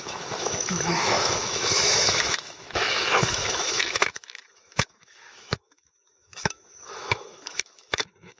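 Grass and reed stems brushing and crackling against the camera as someone pushes through dense marsh vegetation. A thick rustle for about four seconds, then scattered single snaps and cracks with quiet between.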